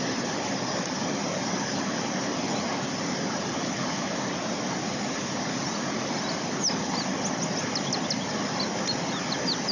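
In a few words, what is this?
bird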